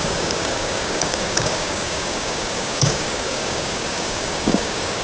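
A few sparse clicks of computer keyboard keys over faint background hiss, with one sharper, louder click about two and a half seconds in.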